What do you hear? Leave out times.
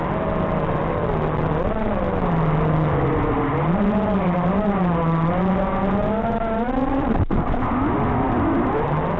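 FPV racing quadcopter's brushless motors and propellers whining, the pitch rising and falling with the throttle.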